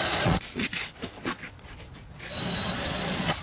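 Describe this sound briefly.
Power drill running in four short start-stop bursts with a steady high whine, drilling a clearance hole through a sheet-metal panel.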